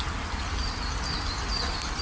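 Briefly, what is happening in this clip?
Nature ambience: a steady rain hiss over a low rumble.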